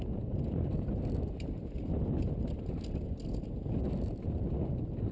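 Small boat on a choppy sea: a loud low rumble with irregular knocks and thuds of waves against the hull.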